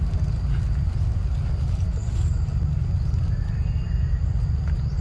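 Steady low rumble on the microphone under a faint, steady high-pitched whine.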